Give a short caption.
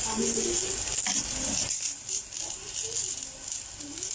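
Kefta-stuffed flatbread cooking in a nonstick frying pan.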